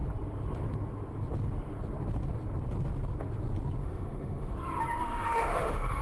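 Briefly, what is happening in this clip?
Steady low road and engine rumble heard from inside a moving car.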